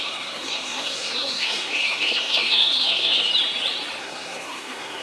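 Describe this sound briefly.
Small birds chirping and twittering in spells over a steady hiss, like a nature ambience.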